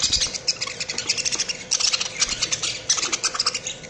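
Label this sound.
budgie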